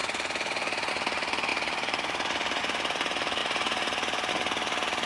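An engine running steadily, with a fast, even knocking beat.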